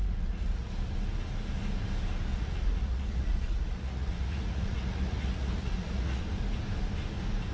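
City bus driving along: a steady low rumble of engine and road noise.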